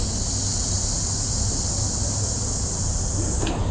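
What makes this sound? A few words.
steam iron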